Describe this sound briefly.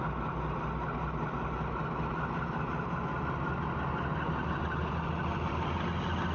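British Rail Class 52 'Western' diesel-hydraulic locomotive's twin Maybach V12 engines running close by with a loud, steady drone.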